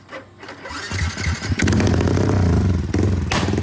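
Yamaha Y15ZR's 150 cc single-cylinder four-stroke engine starting through an aftermarket King Drag exhaust. It catches about a second in and then runs loud with a fast, rhythmic exhaust beat, an ECU tune meant to give a rumble idle.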